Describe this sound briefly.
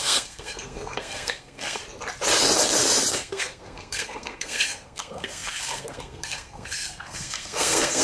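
Close-miked eating sounds: a person chewing spicy sauced fried chicken and noodles, with chopsticks clicking against plates.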